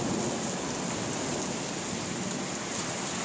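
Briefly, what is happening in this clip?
Rain pouring steadily in a thunderstorm, a constant hiss.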